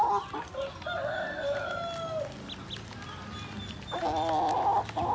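Chickens calling: a short call at the start, a long drawn-out call in the middle that drops slightly at its end, and a wavering squawk a little after three and a half seconds in.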